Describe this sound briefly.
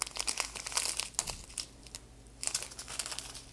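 Small sealed plastic packets of diamond-painting drills and a clear plastic bag crinkling as they are handled, in three short bouts of crackling.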